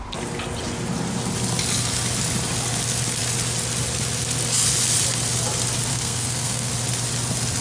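Marinated chicken pieces sizzling on the grates of a gas barbecue grill, a steady sizzle that comes in about half a second in.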